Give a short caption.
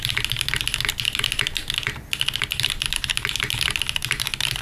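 Continuous fast typing on a Sessantacinque mechanical keyboard: top-mounted, with a polycarbonate plate, no dampening, broken-in NovelKeys Cream switches lubed with 205g0, and GMK Kaiju keycaps. A dense run of key clacks with a few brief pauses.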